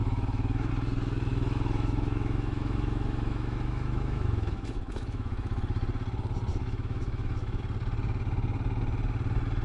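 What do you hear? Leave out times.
Royal Enfield Himalayan's 411 cc single-cylinder engine running steadily while the bike is ridden at low speed, with an even low pulse from each firing stroke.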